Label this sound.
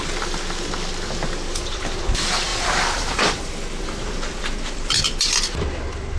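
frying oil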